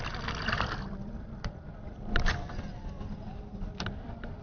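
Cast with a Shimano SLX XT low-profile baitcasting reel: a whirring hiss that cuts off about a second in, then a few sharp clicks of the reel being worked, the loudest near the middle. A low steady engine hum runs underneath.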